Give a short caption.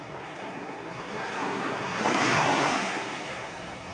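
Small waves washing onto a sandy beach.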